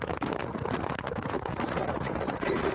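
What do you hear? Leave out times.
Golf cart driving steadily along a paved road: continuous motor and tyre noise, with wind buffeting the microphone.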